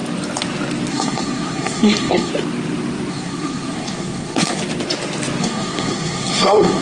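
Akita puppy playing with a soccer ball: two short soft sounds around two seconds in, a single sharp knock about four seconds in, and a brief louder sound near the end, over a steady low hum.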